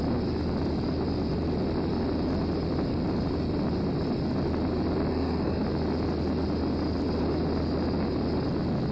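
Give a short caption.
Scheibe SF-25C Falke motor glider's piston engine and propeller droning steadily in cruise, heard from inside the cockpit.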